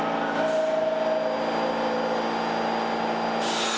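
R46 subway train moving slowly through the station, its motors giving a steady hum with a whining tone that shifts in pitch. About three and a half seconds in, a sharp hiss starts over the hum.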